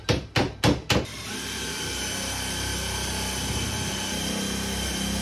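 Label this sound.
hammer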